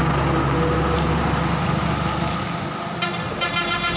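A road vehicle's engine rumbling steadily, then fading away over the first three seconds. Near the end comes a short, even-pitched tone.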